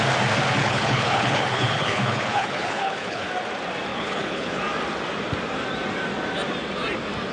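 Football stadium crowd noise: a steady hubbub of many spectators' voices with no single speaker standing out, easing a little about two and a half seconds in.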